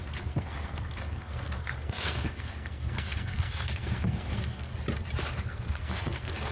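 Young puppies eating from a shared food bowl: quick, irregular wet smacking and lapping clicks, with one sharper knock about four seconds in, over a steady low hum.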